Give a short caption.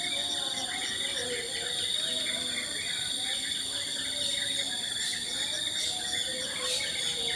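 Morning chorus of birds calling over a steady high-pitched drone of insects.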